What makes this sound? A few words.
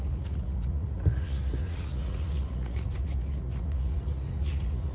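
kneading dough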